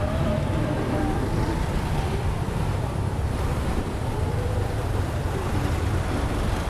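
Honda Genio scooter's 110 cc single-cylinder engine running as it rides slowly through city traffic, mixed with the surrounding traffic noise as a steady low rumble.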